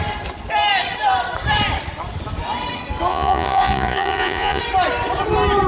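Indistinct voices of several people talking outdoors, with a low rumble underneath.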